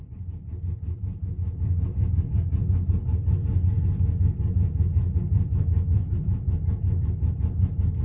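2001 Chevy Silverado's engine idling steadily through long-tube headers and a 3-inch straight-pipe exhaust, with an even, repeating pulse to the exhaust note.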